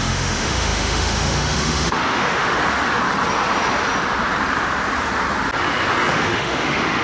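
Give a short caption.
Road traffic: cars passing on the street one after another, their noise swelling and fading, with a low engine hum. The background changes abruptly several times.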